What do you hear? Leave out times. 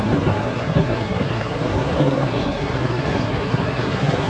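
Steady drone of a running motor vehicle.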